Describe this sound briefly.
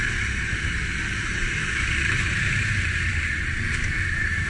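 Can-Am ATV's engine running steadily at low trail speed, with a continuous hiss over it and a few light knocks as it rolls over the rough, muddy track.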